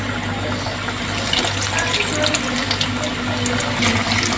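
Breaded chicken-and-potato rolls sizzling as they deep-fry in hot oil, a steady hiss with many small crackling pops.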